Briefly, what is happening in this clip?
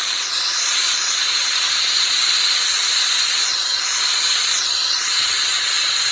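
Acetylene hand torch with a small number 2 brazing tip burning with a steady hiss as it heats the thin brass top of a radiator for soldering.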